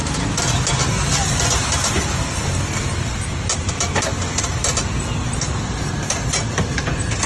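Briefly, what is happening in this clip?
Steady low rumble of street background noise.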